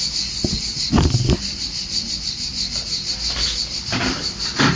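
A cricket chirping in a fast, even pulse, with two sharp knocks a little over a second in and softer rustling near the end.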